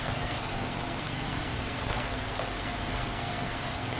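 A few faint, scattered computer mouse clicks over a steady faint hum.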